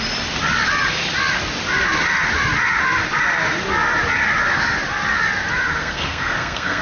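Many birds calling over one another in a busy chorus, swelling about two seconds in and thinning out near the end.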